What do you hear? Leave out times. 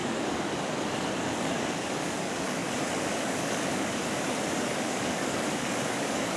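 Muddy floodwater spilling over an overflowing dam's spillway and rushing down a rocky channel in a loud, steady torrent.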